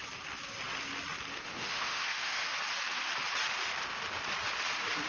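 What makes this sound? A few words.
wind noise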